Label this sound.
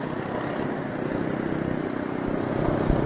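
traffic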